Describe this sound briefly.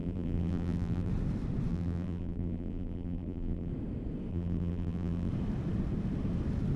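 Wind from a paraglider's flight buffeting an action camera's microphone as a steady, low rumbling rush.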